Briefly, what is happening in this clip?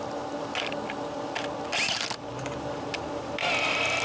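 Cordless drill driving a hole saw through house siding in stop-start bursts.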